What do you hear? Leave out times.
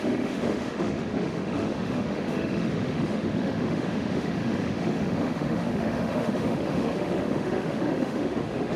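Freight train cars rolling past close by, steel wheels running over the rail with a steady, even rolling noise.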